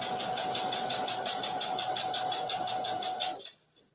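Electric sewing machine running a straight stitch through stacked paper snowflakes, with a rapid, even stitching rhythm. It stops suddenly about three and a half seconds in.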